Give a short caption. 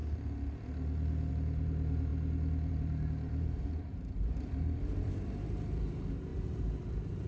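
Diesel engine and drivetrain of the single-deck bus SEN52 heard from inside the passenger saloon while it drives: a heavy low rumble whose note shifts as the bus accelerates and eases off, with a faint high whine that rises and falls several times.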